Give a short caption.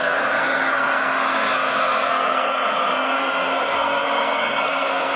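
Model hydraulic excavator's electric pump and motors whining steadily, the pitch sliding up and down as the boom and log grapple move.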